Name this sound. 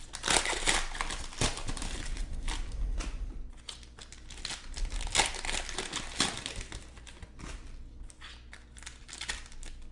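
card pack wrapper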